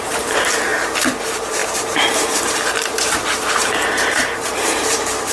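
Salt, pepper and garlic seasoning shaken from a shaker bottle over raw chicken thighs on an aluminum sheet pan: a light patter of taps, with three louder sharp clicks near the middle, over a faint steady hum.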